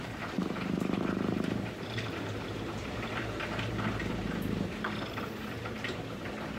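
Orange-and-white cat purring close to the microphone, a low, fast-pulsing rumble that is loudest for about a second near the start and then carries on steadier and a little softer.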